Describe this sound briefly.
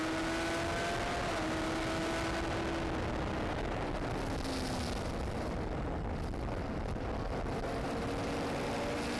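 Motorcycle engine running hard, heard onboard under heavy wind rush on the microphone.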